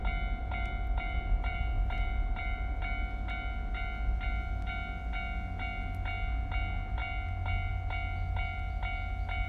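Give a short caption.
Japanese level-crossing alarm bell ringing in a steady, even rhythm.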